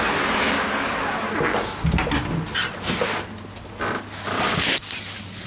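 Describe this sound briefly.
A cupboard door being opened and handled.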